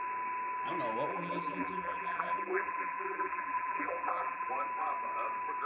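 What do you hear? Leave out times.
HF transceiver's receiver audio on single sideband: steady band noise with faint, garbled voices of distant stations.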